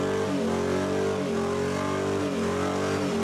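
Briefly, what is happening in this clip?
Truck engine held at high revs through a burnout, with the drive tyres spinning on the pavement. It runs loud and steady.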